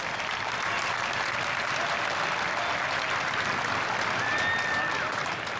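Stadium crowd applauding, a dense patter of many hands clapping that swells at the start and thins out near the end.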